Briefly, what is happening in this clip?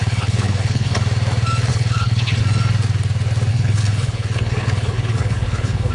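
Quad bike (ATV) engine running steadily as it drives off over rough ground towing a trailer, slowly growing quieter.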